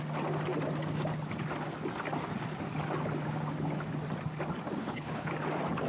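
Water lapping and splashing against the hull of a small sailboat under way, a run of soft irregular splashes, with a faint steady low hum underneath.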